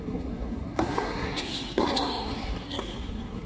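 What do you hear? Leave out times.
Tennis balls struck by racquets and bouncing on a hard court.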